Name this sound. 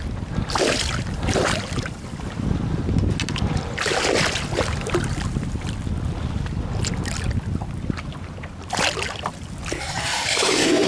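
boat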